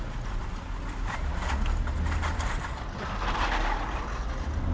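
Porsche Cayenne on the move: a steady low rumble of engine and road, with a stretch of hissing noise in the middle, loudest about three and a half seconds in.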